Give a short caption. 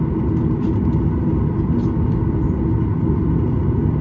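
Cabin noise of a Boeing 737-900 taxiing, heard inside the cabin: its CFM56-7B turbofans at taxi power give a steady rumble with a faint hum of steady tones.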